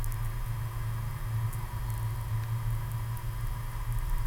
Vilnius, Lithuania, abandoned Rotonda caffee
there is an empty building of cult/ legendary caffee "Rotonda" in the centre of LIthuania capital. in soviet times it was place of meeting of artists, poets, etc...now it stands abandoned. contact microphones on metallic parts of the circullar building and electromagnetic antenna Priezor capturing electro atmosphere